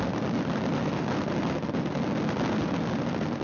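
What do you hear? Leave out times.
Senatore Fireworks daytime display: a dense barrage of rapid bursts and crackling that merges into one continuous din.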